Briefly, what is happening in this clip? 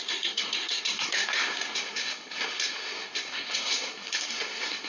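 Light, quick clicks and taps of young puppies' claws scrabbling on a wooden tabletop as they are handled.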